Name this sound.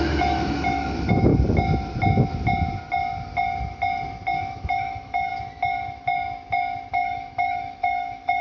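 level crossing bell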